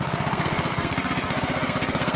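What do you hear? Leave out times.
Ride-on lawn mower's small petrol engine running while being driven, its pitch rising and falling with the throttle.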